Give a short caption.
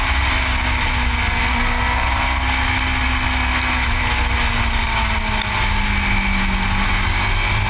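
Yamaha R6's inline-four engine running at road speed, its pitch rising and falling gently with the throttle, under heavy wind rumble on the microphone.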